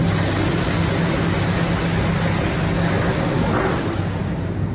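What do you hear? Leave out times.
Hot rolling mill for steel bar running: a steady low machine hum under a constant noisy din.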